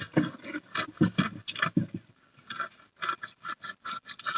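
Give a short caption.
Rup chanda fish being cut into steaks on a bonti, the fixed upright blade: a run of crunching cracks and scrapes as the fish is pressed through the blade.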